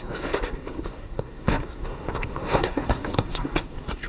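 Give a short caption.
Close-miked sounds of a person eating braised fish in sauce: wet chewing and lip smacks in an irregular run of short clicks.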